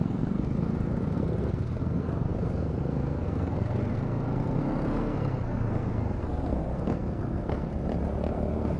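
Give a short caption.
Motorcycle engine running under way, its pitch rising and falling with the throttle over a steady rush of riding noise.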